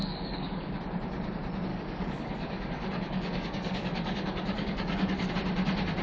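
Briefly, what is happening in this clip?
German class 01 express steam locomotive approaching while working hard, its rapid exhaust beats growing steadily louder.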